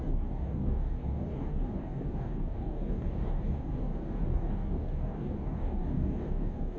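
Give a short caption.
Heavy diesel earthmoving machinery running steadily, a continuous low rumble.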